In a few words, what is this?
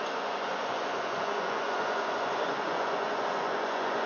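RC truck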